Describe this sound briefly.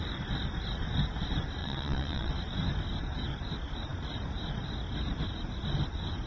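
Chorus of crickets chirping, a steady high pulsing trill, over a steady low rumble.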